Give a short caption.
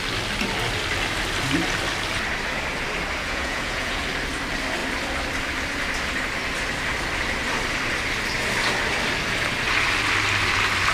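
Potato wedges sizzling in hot oil in a frying pan, a loud steady hiss.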